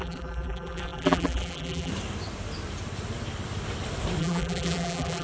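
Outdoor background with a steady low hum, like a distant engine, and a couple of sharp clicks about a second in.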